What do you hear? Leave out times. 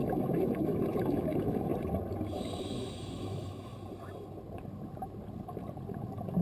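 Scuba diver breathing through a regulator, heard underwater.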